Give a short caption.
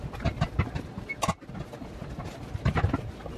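Metal potato masher pressing boiled potatoes and butter in a stainless steel pot, with irregular knocks and clinks of the masher against the pot.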